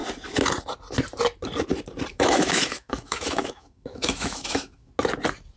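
Cardboard gift box and its packaging being torn and pulled open by hand: irregular bursts of tearing and crinkling with short pauses between them.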